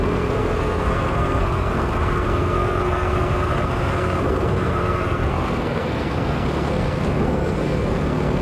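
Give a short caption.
Onboard sound of a racing kart's 200cc, 6.5 HP GX200-type single-cylinder four-stroke engine running hard at speed.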